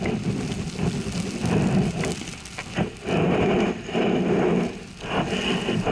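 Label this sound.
fish in water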